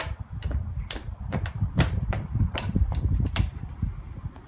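A stick tapping irregularly on a weathered wooden picnic bench, about a dozen sharp knocks that thin out near the end, over a low rumble.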